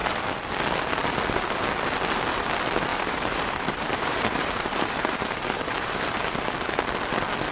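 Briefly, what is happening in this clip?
Light rain falling steadily on a clear plastic umbrella canopy, an even wash of drops striking overhead.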